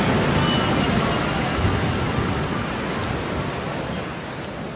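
Heavy rain on a moving car, heard from inside the cabin: an even hiss over a low road rumble. It fades out near the end.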